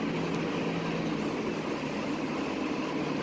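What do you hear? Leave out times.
Votran city transit bus driving off, its engine and tyre noise steady.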